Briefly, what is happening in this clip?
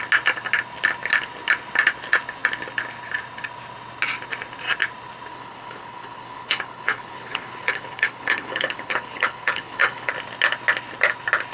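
A hand screwdriver turning screws to mount a Tek-Lok clip on a Kydex sheath.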